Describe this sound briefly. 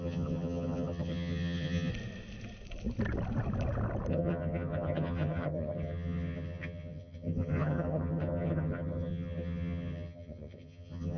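Scuba diver breathing through a regulator.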